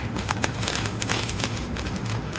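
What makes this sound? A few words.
plastic bag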